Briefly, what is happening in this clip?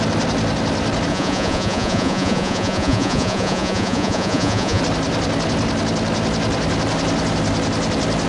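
Bell UH-1 Huey helicopter in flight, heard from inside its cabin: a loud, steady turbine engine and rotor noise with several constant tones, unchanging throughout.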